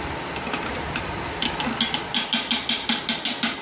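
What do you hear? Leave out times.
Chunks of fresh coconut tipped from a steel bowl into a stainless-steel mixer-grinder jar.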